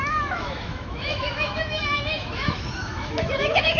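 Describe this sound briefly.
Young child's high-pitched wordless vocalizing: about three short bursts of calls and squeals, over a steady low rumble.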